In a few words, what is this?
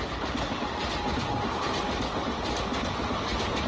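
train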